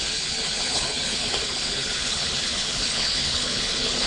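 A steady hiss with a low rumble underneath, even throughout, with no distinct knocks or tones.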